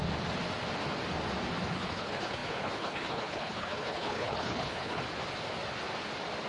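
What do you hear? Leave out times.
Steady, loud rushing hiss of a large metal rice steamer pot boiling hard over a wood fire, steam pouring out.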